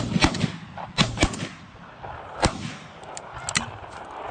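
Shotgun shots from two hunters firing at a flock of geese overhead, one using an over-and-under shotgun: five loud blasts in about two and a half seconds, mostly in quick pairs, then a few faint clicks.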